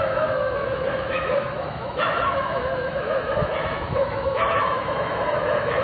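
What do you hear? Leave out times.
A pack of dogs howling and whining together, several long wavering howls overlapping without a pause.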